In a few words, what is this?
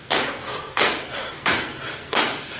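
footsteps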